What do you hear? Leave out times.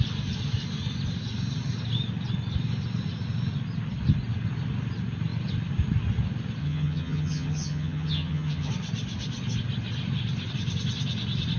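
Steady high-pitched insect chorus over a low background rumble.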